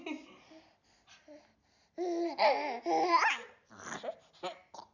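Baby laughing as a wire scalp massager is worked over his head: a long burst of giggling laughter about two seconds in, followed by a few short giggles.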